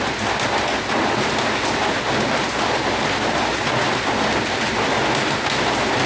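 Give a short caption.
Aluminium moka pot brewing on a gas burner: a steady crackling hiss with many scattered sharp pops as coffee is forced up the central spout and spatters into the upper chamber.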